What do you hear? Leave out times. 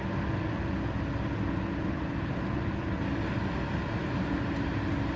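Cat 308 mini excavator's diesel engine running steadily under work, a steady pitched hum over the engine noise.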